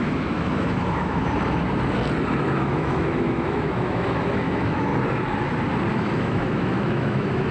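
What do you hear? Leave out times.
A pack of BriSCA F1 stock cars' V8 engines running hard around the oval, one dense, steady engine noise with pitches shifting as the cars pass and change throttle.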